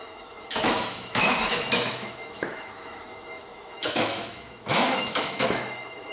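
Three-quarter-size reproduction 1867 Otto & Langen atmospheric free-piston engines running on hydrogen. The sound is two bursts of loud clattering about three seconds apart, each a quick run of sharp bangs and rattles, from a combustion event driving the free piston and its toothed rack up and back down through the ratchet clutch.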